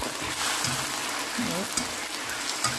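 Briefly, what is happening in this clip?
Sliced raw chicken breast going into hot oil with shallots and garlic in a nonstick pan.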